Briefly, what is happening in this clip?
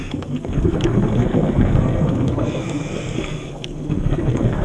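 A scuba diver breathing through a regulator, heard underwater.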